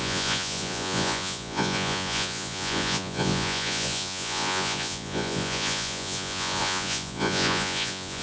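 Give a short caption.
Bare hands kneading and squeezing raw ground beef and pork mixed with seasonings in a bowl, mixing longganisa sausage filling: a faint, wet squishing that comes and goes in irregular handfuls.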